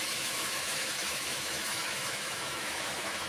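Chicken breast pieces sizzling hard as they are tipped into a hot stainless-steel pot, the sizzle slowly dying down as the meat cools the pot.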